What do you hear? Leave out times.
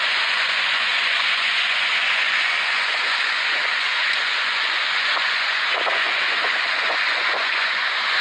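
Typhoon wind and surf breaking along a seawall.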